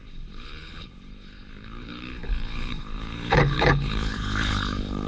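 Supermoto motorcycle engine approaching on the track, growing louder and rising in pitch as it comes nearer. Two loud short clicks come about three and a half seconds in.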